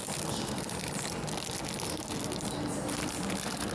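Plastic packaging crinkling as a plastic-wrapped multi-pack of instant coffee sachets is grabbed and handled. It is a dense run of crackles that thins out about three seconds in, over a steady low background.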